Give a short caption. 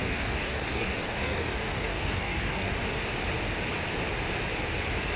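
Fountain water pouring from square concrete spouts and falling into its pool: a steady, unbroken rush and splash.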